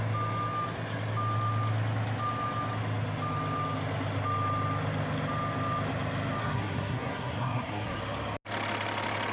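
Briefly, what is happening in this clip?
Caterpillar 3406 14.6-litre inline-six turbo diesel idling steadily.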